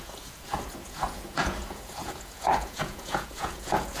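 Wooden spoon stirring and cutting through a thick, crumbly oat, coconut and walnut mixture in a small saucepan: soft scrapes and irregular light knocks of the spoon against the pot, the sharpest about one and a half and two and a half seconds in, then a quicker run of small ones near the end.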